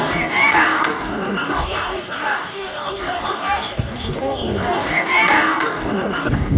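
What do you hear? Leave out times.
Overlapping shouting voices of players and spectators on a football pitch.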